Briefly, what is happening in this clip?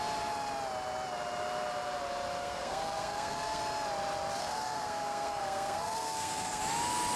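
Goby 180 mini quadcopter's four motors and propellers whining, heard close up from its onboard camera in flight.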